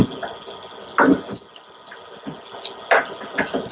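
A few irregular light knocks and scrapes from handling the DTX-2200 TIG welder's casing as its electrical connector is lined up with the water cooler's socket.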